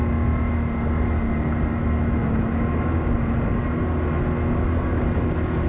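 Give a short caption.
Side-by-side UTV engine running steadily while driving a rough dirt trail, its pitch drifting slightly up and down.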